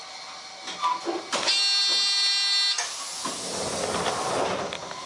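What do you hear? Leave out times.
Electric train's cab equipment.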